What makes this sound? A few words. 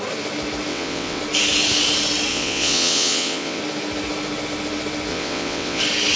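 disc sander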